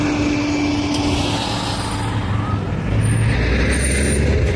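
Street traffic: a motor vehicle's engine running, a low rumble that grows louder about three seconds in and eases off near the end.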